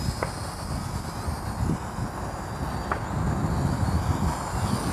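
Gusty wind buffeting the microphone with an uneven low rumble. Under it is the faint high whine of a small toy quadcopter's geared coreless motors in flight.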